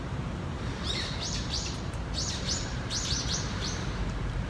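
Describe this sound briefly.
A bird chirping outdoors.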